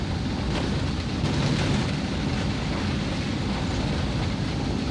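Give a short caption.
Steady rumble of a vehicle heard from inside the cab as it drives over a rough, wet, unsealed road: engine hum under tyre and road noise, with no let-up.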